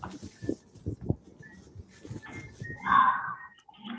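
A brief wordless vocal sound from a child over a video call about three seconds in, following faint scattered knocks and handling noise.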